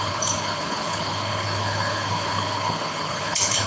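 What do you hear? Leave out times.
Metal hand-held lemon squeezer pressing lemon halves.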